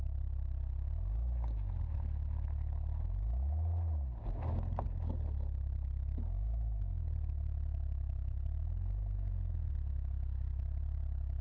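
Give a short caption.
BMW F12 640i's turbocharged straight-six running through an M Performance exhaust, heard close to the tailpipe while driving at low speed.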